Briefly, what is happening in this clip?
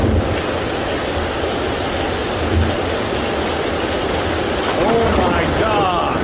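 Heavy rain pouring down in a thunderstorm, with rolling thunder rumbles.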